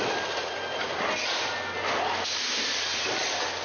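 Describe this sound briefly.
Automated trolley packing machine running at full speed on plastic four-pint milk bottles: continuous mechanical clatter and rattling with a steady hum underneath.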